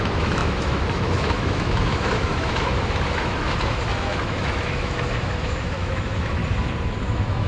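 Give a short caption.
Steady outdoor city ambience: a constant low rumble under a wash of broad noise.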